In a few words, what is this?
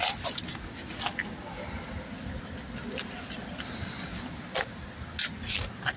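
clicks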